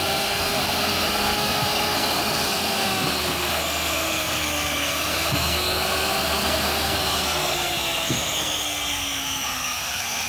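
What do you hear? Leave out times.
Hitachi 100 V miter saw with a 216 mm blade, its motor switched on with a sudden start and running with a steady whine.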